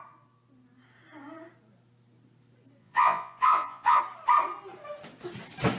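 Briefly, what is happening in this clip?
Small dog barking in sharp, evenly spaced runs.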